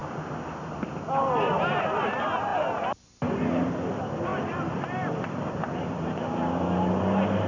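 Overlapping shouts and calls from players and spectators at a baseball game, over a steady low hum. The sound cuts out for a moment about three seconds in, where the videotape glitches.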